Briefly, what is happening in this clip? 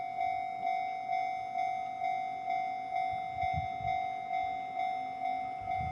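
Japanese level-crossing warning bell ringing in even, steadily repeated tones.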